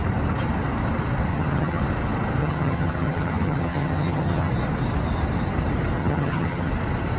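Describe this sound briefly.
Steady low rumble of outdoor background noise, unbroken throughout, with a faint thin high tone above it.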